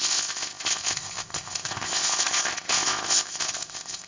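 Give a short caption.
Gift wrapping paper crinkling and tearing as a present is unwrapped by hand, in irregular rustles and rips.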